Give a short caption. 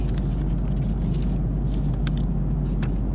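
Steady low drone of an Airbus A330-300's cabin in cruise flight, from the engines and the air rushing past the fuselage. Light paper rustles and ticks come over it now and then as leaflets and a magazine are handled.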